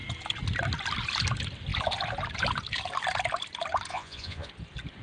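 Water splashing and trickling as hands scoop handfuls of small cleaned fish out of a metal bucket of rinse water and let them fall back. The splashes come irregularly, busiest in the middle, with low thumps of hands in the water.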